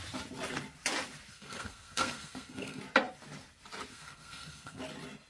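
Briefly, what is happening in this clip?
Thin wooden rolling pins rolling and knocking against round wooden boards as flatbread dough is rolled out and stretched thin, in a run of irregular clacks.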